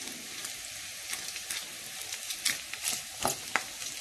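Bacon frying in a skillet: a steady sizzle of hot fat with scattered crackles and pops, several louder pops in the second half.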